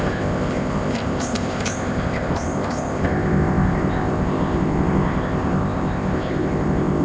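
Forest ambience: a steady low rumble, with a few short, high bird chirps between about one and two and a half seconds in.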